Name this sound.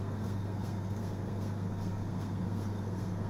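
hum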